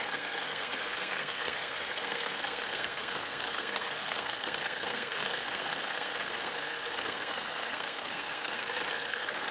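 Small electric food chopper running steadily, grinding Hot Cheetos into crumbs.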